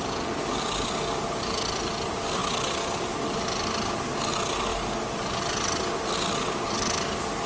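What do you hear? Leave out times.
Domestic cat purring softly and steadily while being stroked on the head, the purr swelling and fading in an even rhythm.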